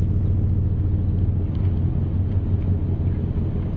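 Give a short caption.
Steady low rumble of an engine running, even in level throughout, with a few faint light clicks.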